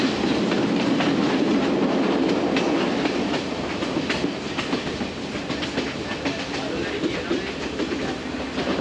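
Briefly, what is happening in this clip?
Passenger train running along the track, its wheels clattering over the rails, heard from the open side of a carriage.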